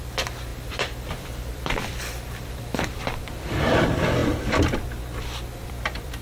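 The record-changer drawer of a wooden console cabinet being handled and pulled open: scattered clicks and knocks, then a sliding rumble about four seconds in that ends in a sharp knock. A steady low hum runs underneath.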